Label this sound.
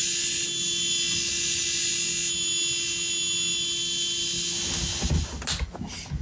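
servo winch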